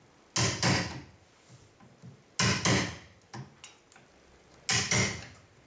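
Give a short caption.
Hammer driving a wood chisel into a timber door frame, cutting out the rebate for a latch strike plate.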